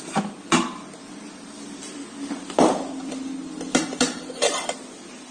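Stainless-steel bowl knocking against the steel inner pot of an Instant Pot as it is lifted out with a towel and set down: a handful of separate metal clanks, the loudest about three seconds in.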